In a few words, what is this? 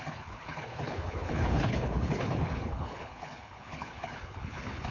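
train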